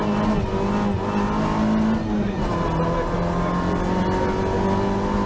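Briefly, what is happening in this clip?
Peugeot 205 GTi rally car's engine heard from inside the cabin, accelerating hard up through the gears. The pitch climbs.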